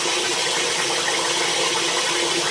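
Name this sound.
water tap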